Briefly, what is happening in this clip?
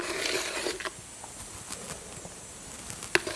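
Industrial talc being scooped from a plastic bucket with a small container and tipped into a mixing bucket: plastic scrapes, knocks and rustles.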